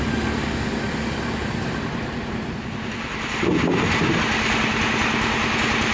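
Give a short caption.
An engine idling steadily, with a series of dull, irregular wooden knocks as timber beams are handled and set down.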